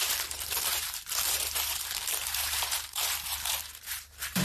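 Crinkling and rustling of plastic packaging being handled, ending in a single sharp tap about four and a half seconds in.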